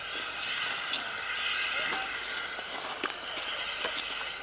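Small steam tank locomotive moving slowly at close range: a steady hiss of steam with a few sharp clanks about a second apart.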